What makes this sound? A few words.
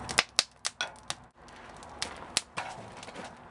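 wood fire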